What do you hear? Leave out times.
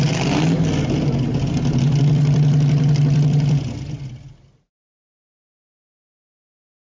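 1959 Corvette Stingray Racer's V8 idling.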